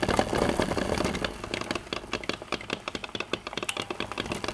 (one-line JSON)
{"title": "Sasino, summerhouse at Malinowa Road, kitchen - eggs", "date": "2016-05-26 10:41:00", "description": "cooking eggs on an inductive stove (sony d50)", "latitude": "54.76", "longitude": "17.74", "altitude": "23", "timezone": "Europe/Warsaw"}